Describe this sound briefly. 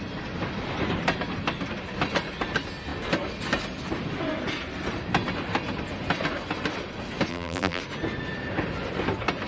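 Freight train cars (tank cars and covered hoppers) rolling past, their wheels clicking over rail joints in a busy clickety-clack over a steady rumble.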